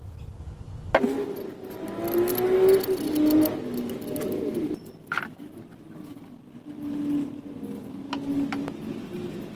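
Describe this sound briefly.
AEG cordless drill running into pallet timber in two long spells.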